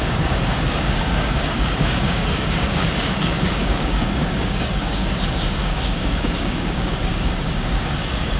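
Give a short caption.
Loaded CSX autorack freight train rolling past: a steady low rumble of wheels on rail, without a break.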